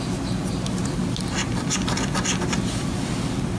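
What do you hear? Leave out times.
A coin scratching the coating off a paper scratch-off lottery ticket.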